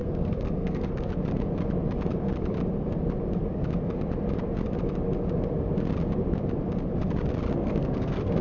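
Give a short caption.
Steady drone of a bus cruising on a motorway, heard from inside the cabin: engine and tyre rumble with a faint steady hum and many light clicks and rattles.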